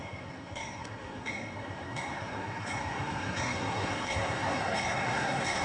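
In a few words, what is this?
passenger train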